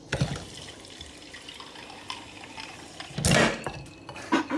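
Kitchen mixer tap running, water pouring into a bowl of dry penne pasta held over a stainless-steel sink. There is a short, louder burst of noise about three and a half seconds in.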